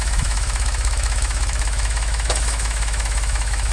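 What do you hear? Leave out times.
David Brown 780 tractor's three-cylinder diesel engine running as the tractor works a front-loader bale squeeze to pick up a stack of small square hay bales.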